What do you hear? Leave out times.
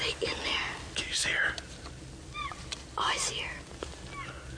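Hushed whispering in short exchanges, carrying on through the whole stretch over a steady low hum.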